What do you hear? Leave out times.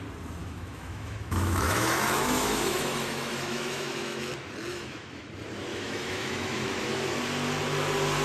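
Monster truck engines, supercharged V8s, revving hard and dropping back again and again as the trucks drive the arena track and hit ramps.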